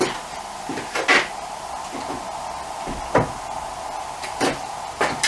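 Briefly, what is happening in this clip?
Chainsaws being hung on a wooden wall rack: a string of irregular knocks and clunks as the saws are handled and set onto the wood.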